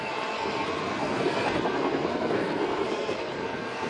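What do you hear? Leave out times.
Autorack freight cars rolling past close by.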